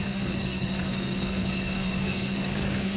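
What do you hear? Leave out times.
Drone's electric motors and propellers running steadily, close and loud as if on its own microphone, with a high steady whine over a lower buzz.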